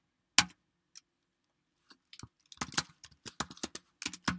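Computer keyboard keystrokes: one sharp key press about half a second in, then a quick run of key clicks from a little before the three-second mark as a short command is typed.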